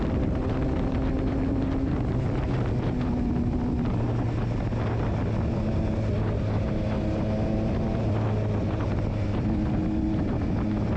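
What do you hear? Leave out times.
Yamaha Tracer 9 GT's three-cylinder engine running under way, its note rising slowly and dropping back in steps several times, with wind noise over the microphone.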